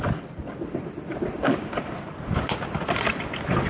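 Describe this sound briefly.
Corrugated plastic nucleus hive box being folded together by hand.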